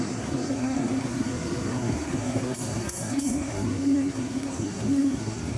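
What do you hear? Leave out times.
Steady, loud drone of running engine-room machinery.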